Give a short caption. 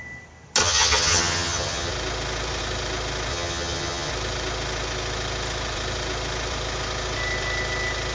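Hyundai Tucson engine remote-started by an aftermarket alarm: a short piezo buzzer beep.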